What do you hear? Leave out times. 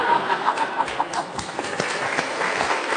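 Studio audience applauding steadily.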